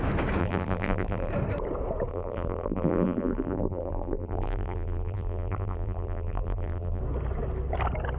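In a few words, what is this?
underwater water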